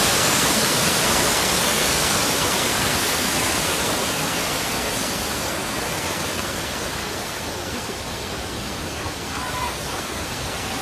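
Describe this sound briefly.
The Great Falls of the Passaic River rushing into its rock gorge as a steady, even wash of water noise.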